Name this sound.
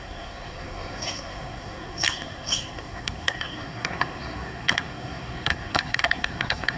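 birds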